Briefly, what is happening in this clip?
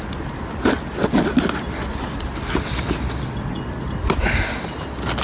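A knife slicing through packing tape and cardboard on a shipping box.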